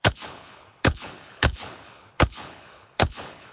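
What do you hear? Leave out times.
AR-15-platform rifle in 5.56 with an Armaspec Rifter linear muzzle brake, blast shield off, firing thirteen loud semi-automatic shots at an uneven pace, each sharp report trailing off in a long echo.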